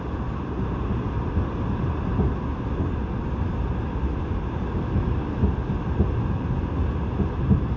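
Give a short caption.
Subway train running through a tunnel, heard from inside the car: a steady rumble of wheels on rail, with a few sharp knocks.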